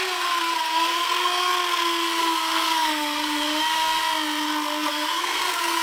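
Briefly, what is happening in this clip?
Cordless Dremel-type rotary tool spinning a small wire brush against a bare aluminium fuel tank, stripping paint.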